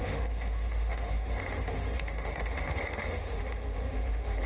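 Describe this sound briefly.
The single-cylinder four-stroke engine of a Trailmaster 200 XRX dirt bike runs continuously under way on a dirt trail, with heavy low rumble.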